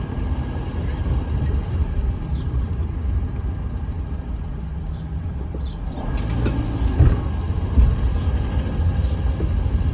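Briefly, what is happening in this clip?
Steady low rumble of a car's engine and tyres heard from inside the cabin while driving slowly in city traffic.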